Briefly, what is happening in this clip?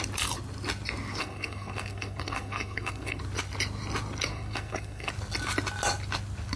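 Close-miked eating of an open-faced dark-bread sandwich topped with cheese and raw radish slices.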